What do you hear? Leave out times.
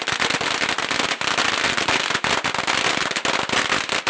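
Long strings of firecrackers going off in a dense, unbroken rattle of rapid pops.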